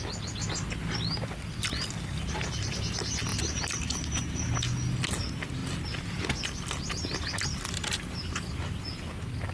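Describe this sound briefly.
Eating roasted field rat with crispy skin: scattered small clicks and crackles as the bones are picked apart and chewed.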